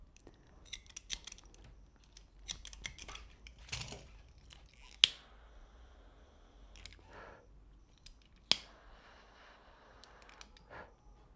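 Hand pliers and cutters working on rubber speargun bands: scattered small clicks and rustles, with two sharp snaps about four and a half and eight and a half seconds in.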